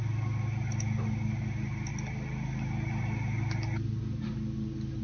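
A steady low hum with a few faint, short clicks scattered through it.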